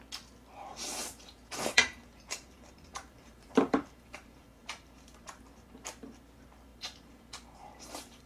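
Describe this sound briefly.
Close-miked eating: chewing and small mouth clicks, with chopsticks clicking against plates and a pan and a few louder knocks and smacks.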